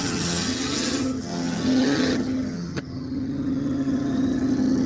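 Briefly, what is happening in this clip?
Twin-turbocharged Corvette V8 pulling hard from inside the open cabin, with the turbos' high whistle climbing as it accelerates.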